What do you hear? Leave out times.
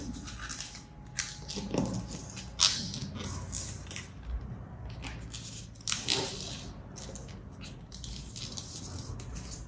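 A paper dollar bill being folded and creased by hand: irregular crinkles and short crackles of the stiff banknote paper, with a few sharper ones.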